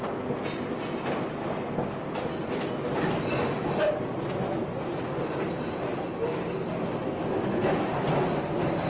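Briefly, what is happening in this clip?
Chicago L rapid transit train running on the elevated Loop structure, heard from the front of the car. A steady rumble carries wheels clicking over rail joints and switches, with a few brief wheel squeals.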